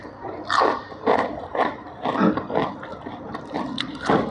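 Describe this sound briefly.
A person chewing a mouthful of food close to the microphone.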